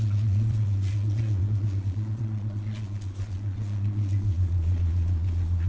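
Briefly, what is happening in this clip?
A steady low motor hum with a few faint clicks over it.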